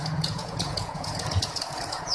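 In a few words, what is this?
frying pan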